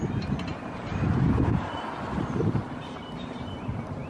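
Wind buffeting a handheld phone microphone in uneven low gusts, the strongest about one and a half seconds in, over steady outdoor background noise.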